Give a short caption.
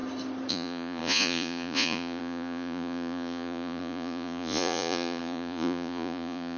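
Aluminium pressure cooker being handled, with chickpeas and potatoes inside: scattered knocks and clanks of metal.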